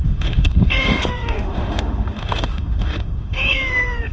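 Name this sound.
cat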